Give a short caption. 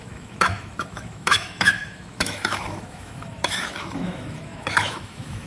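Spatula scraping and knocking against a metal wok while squirrel meat in thick soy sauce is stirred.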